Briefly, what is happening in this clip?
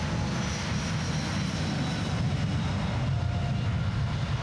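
Airbus A350's Rolls-Royce Trent XWB turbofans at takeoff thrust during the takeoff roll.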